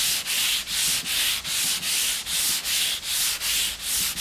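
220-grit sandpaper on a hand sanding block rubbed back and forth over PU primer on a pickup tailgate: a rhythmic rasping hiss at about two strokes a second. This is the first cut, levelling the primer.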